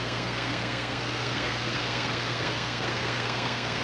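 Steady hiss with a low mains-type hum from an old television soundtrack transfer, with no distinct sound events standing out.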